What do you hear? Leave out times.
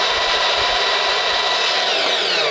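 A Kobalt miter saw cuts through a wooden table leg, its pitch falling as the blade winds down. After a short gap, an oscillating multi-tool buzzes with a steady high whine as its blade plunges into the wood to cut a notch.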